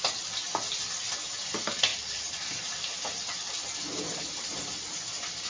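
Salmon fillet frying skin-side down on a griddle, a steady sizzling hiss, with a few light knocks of a wooden spatula stirring a pot of thick spinach cream sauce.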